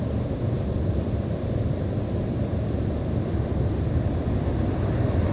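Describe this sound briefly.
Road traffic on a mountain highway.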